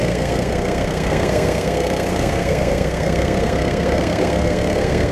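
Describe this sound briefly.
Racing go-kart engine running hard, recorded close up on the kart itself, its note wavering up and down with the throttle through the corners.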